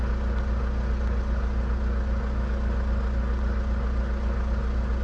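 Volvo semi-truck's diesel engine idling steadily, heard from inside the cab with the truck standing still.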